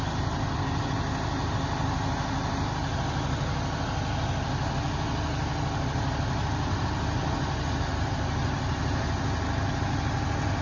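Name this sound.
truck engine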